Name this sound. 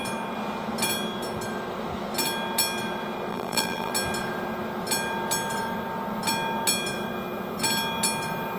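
crossing bell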